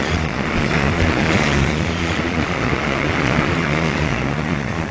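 Steady wind rush buffeting the microphone of a motorcycle riding at speed, with the bike's engine and road noise beneath it.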